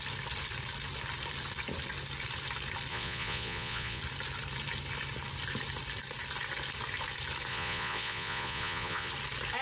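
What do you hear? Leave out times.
Cheesy chicken tacos frying in shallow oil in a nonstick pan: a steady sizzle with small crackles.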